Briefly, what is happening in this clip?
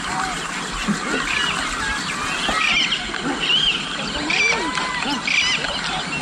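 Birds calling in the open air.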